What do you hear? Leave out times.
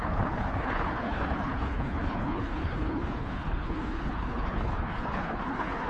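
Wind rushing and rumbling over the microphone of a moving bicycle, over steady street traffic noise.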